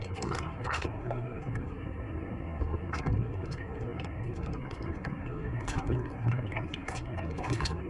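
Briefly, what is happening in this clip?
Raw chicken wings being washed by hand in a plastic tub of water: sloshing, dripping and squishing, with irregular small knocks of the wings against the tub.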